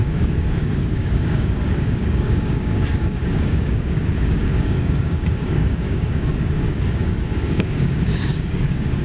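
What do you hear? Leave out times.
Steady low rumble of a Boeing 787-8's engines and rushing airflow, heard inside the cabin as the airliner climbs after takeoff.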